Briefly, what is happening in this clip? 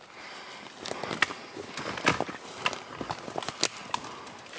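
Footsteps through forest deadfall: boots crunching on dry twigs and brush, with irregular sharp snaps of small branches breaking underfoot.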